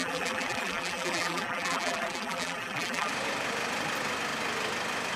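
City street traffic: a motor vehicle's engine running amid a steady hum of traffic noise.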